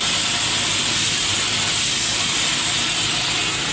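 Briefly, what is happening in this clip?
Homemade stone-dressing machine running: a small Honda petrol engine belt-drives a shaft of 125 mm angle-grinder discs grinding into a block of red stone under water spray.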